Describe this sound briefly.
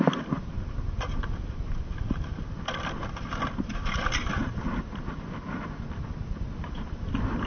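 Plastic containers and lids being handled and rummaged in a plastic bucket: irregular scrapes, clicks and rattles.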